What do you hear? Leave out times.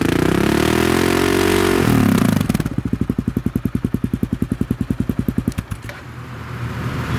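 Kawasaki KLR650's 651cc liquid-cooled, carbureted single-cylinder engine idling with an even firing beat through its FMF Powerbomb exhaust.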